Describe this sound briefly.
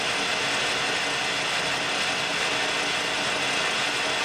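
Colchester metal lathe running in reverse, a steady mechanical whirr with a whine, while its turning tool cuts a 4-degree taper on the outside of the spinning metal workpiece.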